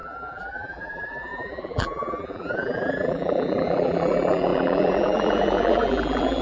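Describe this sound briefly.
Steam 700 RC helicopter's motor and rotor spooling up on the ground: a whine that rises steadily in pitch and grows louder.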